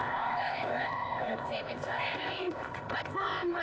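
Speech: a girl talking in a fairly high voice, continuously.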